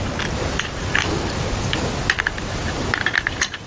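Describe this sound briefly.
Light metallic clinks and clicks, about a dozen at irregular intervals, as the metal parts of an Ego brush cutter attachment are handled and fitted together for assembly.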